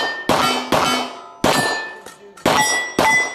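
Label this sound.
gunshot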